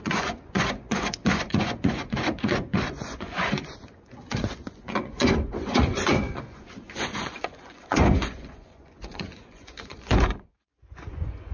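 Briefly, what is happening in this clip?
Gear being handled in the back of a pickup truck: a long run of irregular knocks, rubs and clatters.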